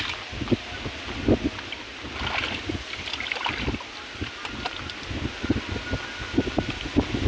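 Hands sloshing and squelching through shallow muddy water as a child and adult grope in the mud, giving irregular small splashes, with wind on the microphone.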